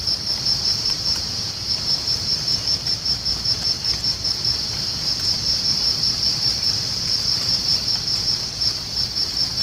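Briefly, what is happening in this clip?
Steady high-pitched insect chorus, a fast, even pulsing trill that runs without a break.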